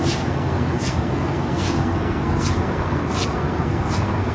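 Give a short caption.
Street traffic running steadily, a low rumble of passing cars and buses.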